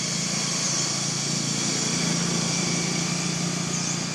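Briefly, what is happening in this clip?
Forest ambience.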